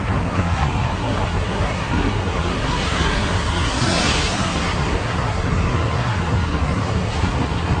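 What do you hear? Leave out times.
Wind rushing over the microphone of a moving motorbike, with a steady low drone of engine and road beneath it. Three brief whooshes pass over it.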